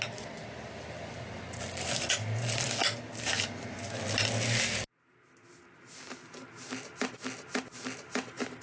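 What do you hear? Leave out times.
Hands kneading and squeezing slime, a dense run of small crackles, clicks and pops. First foam-bead slime is worked in a bowl.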